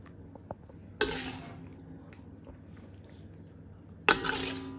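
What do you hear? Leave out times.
Metal spatula scraping and clanking against a wok and a glass bowl as stir-fried beef is scooped out.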